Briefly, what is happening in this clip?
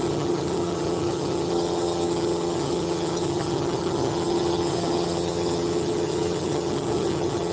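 Small 125cc engine running steadily while being ridden along a dirt road.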